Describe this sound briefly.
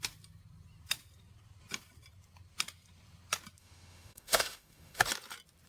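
A hand hoe chopping into grassy earth while a hole is dug.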